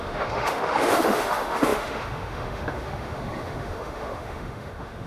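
Shallow sea waves sloshing around the wader with wind rumbling on the microphone; a louder wave splash surges about half a second in, with a sharp click in it.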